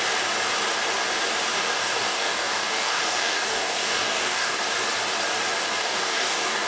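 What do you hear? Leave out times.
Steady hiss of steam from Prairie Dog Central's 140-year-old 4-4-0 steam locomotive No. 3, standing under steam.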